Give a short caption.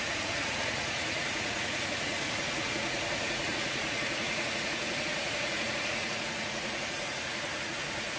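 Large vertical band sawmill running steadily and cutting through a log.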